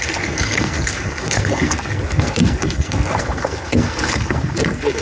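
Water sloshing against the hull of a small boat, with irregular knocks and clicks and some wind on the microphone.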